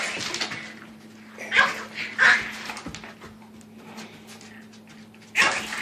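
A dog barking in short, sharp barks, four of them: one at the start, two close together about two seconds in, and one near the end.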